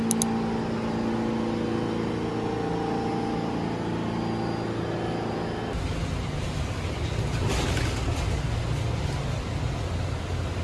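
Steady mechanical hum with several held tones, heard on a subway platform. About five and a half seconds in it gives way to the low engine rumble and road noise of a city bus, heard from inside the bus.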